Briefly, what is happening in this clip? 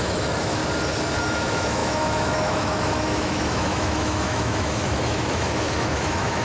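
Norfolk Southern freight train passing close by.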